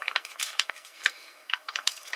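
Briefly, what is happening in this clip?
Foil-laminate MRE entrée pouch crinkling and crackling as it is squeezed and folded by hand to push the food out.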